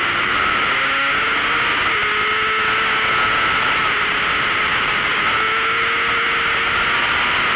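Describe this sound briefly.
600cc racing motorcycle engine at high revs, heard from a camera mounted on the bike under a heavy rush of wind. The engine note rises and falls with throttle and gear changes through the corners.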